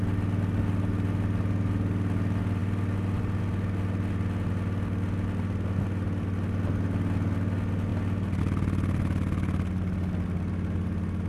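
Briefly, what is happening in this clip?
Harley-Davidson Street Bob 114's Milwaukee-Eight 114 V-twin running through Cobra Neighbor Hater slip-on mufflers while riding.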